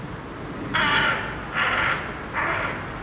Rue Veydt, Ixelles, Belgique - Corbeau - Raven
Walking then staring at him on a roof.
Tech Note : Ambeo Smart Headset binaural → iPhone, listen with headphones.
Région de Bruxelles-Capitale - Brussels Hoofdstedelijk Gewest, België / Belgique / Belgien, February 2022